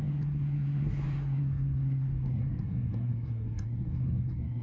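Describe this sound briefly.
2020 Dodge Challenger R/T's 5.7-litre HEMI V8 with its mid mufflers deleted.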